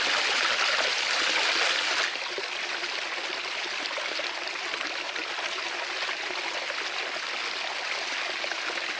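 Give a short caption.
Water gushing steadily from a ground pipe outlet, a loud rushing hiss.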